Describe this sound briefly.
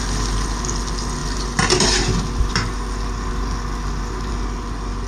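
Chilies, tomato and garlic frying in oil in a stainless steel pan: a steady sizzle that slowly dies down. Metal utensils scrape and clink against the pan in short clusters as the vegetables are stirred and scooped out with a slotted skimmer.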